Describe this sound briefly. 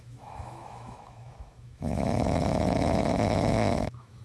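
A sleeping pit bull snoring loudly.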